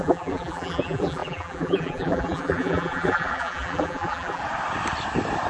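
Outdoor wind noise on the microphone with scattered light taps and knocks at irregular intervals.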